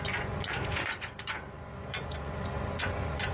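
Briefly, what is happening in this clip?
Heavy steel tow chain clinking and clanking as it is handled and re-hooked.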